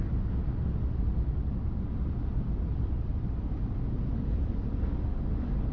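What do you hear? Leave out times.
Steady low rumble of a car's engine and tyres on the road, heard from inside the moving car.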